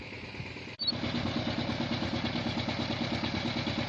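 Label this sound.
engine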